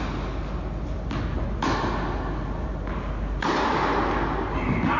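Tennis ball hit by rackets and bouncing on an indoor court during a rally, each impact echoing in the hall. Two loud hits come about two seconds apart, with fainter hits or bounces before each.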